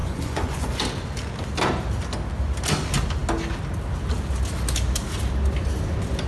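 Scattered clicks and knocks of hands working the camper trailer's canvas fittings, unclipping and unzipping, with the sharpest knock near the end, over a low steady rumble.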